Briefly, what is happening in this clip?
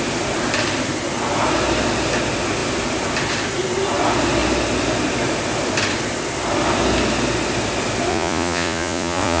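Air-resistance rowing machine being rowed at a steady pace.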